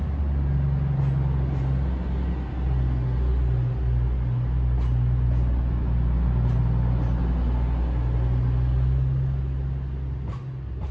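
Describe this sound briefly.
East Midlands Railway Class 222 Meridian diesel multiple unit passing along the platform, its underfloor diesel engines droning low as the coaches go by, with scattered sharp clicks.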